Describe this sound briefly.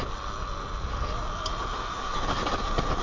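Electric dirt bike (Talaria Sting R MX4) ridden over a rough dirt track: a steady high motor whine over low wind and tyre rumble, with scattered knocks and rattles from the bumps.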